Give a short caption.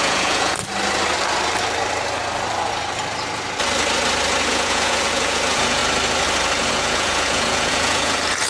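A car engine idling as the tyre rolls slowly over small plastic toys, with several clusters of sharp cracks and crunches as the plastic breaks. The steady engine noise changes abruptly several times between short takes.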